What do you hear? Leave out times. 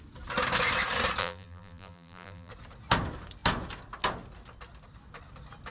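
Handling noises around a propped-up race car: a brief rustle.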